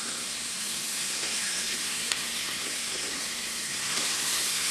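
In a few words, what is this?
grill sizzle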